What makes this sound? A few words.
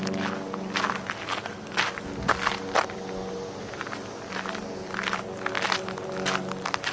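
footsteps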